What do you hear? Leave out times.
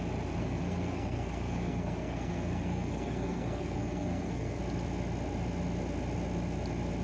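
2017 GE 5,050 BTU window air conditioner running: steady fan air noise over a hum with several steady tones.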